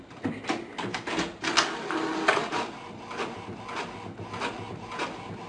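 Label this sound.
printer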